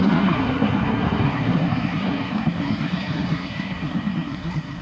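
Steady low rumble of a passing vehicle, slowly fading.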